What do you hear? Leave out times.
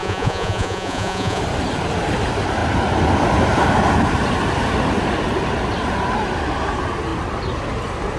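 Small ocean waves washing onto a sandy beach, with wind buffeting the microphone.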